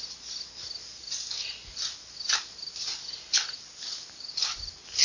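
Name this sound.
stirring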